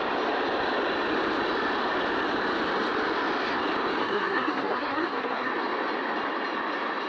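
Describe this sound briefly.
Empty coal train cars rolling past at close range: a steady, loud noise of steel wheels running on the rails, with some clickety-clack over the rail joints.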